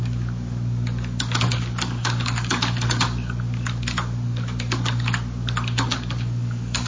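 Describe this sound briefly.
Typing on a computer keyboard: irregular runs of key clicks with short pauses.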